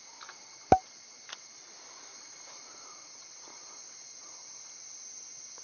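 Steady high-pitched chorus of insects, with one sharp click about half a second in and a fainter click just after.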